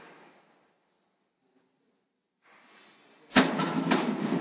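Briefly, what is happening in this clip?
Factory workshop noise of metal being struck.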